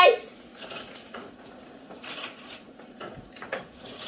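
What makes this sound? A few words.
child voice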